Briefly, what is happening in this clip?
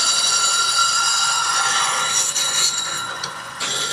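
A hollowing-tool radius cutter, clamped in a sharpening fixture, is pressed against a running bench grinder wheel, grinding its bevel to raise a burr on the cutting edge.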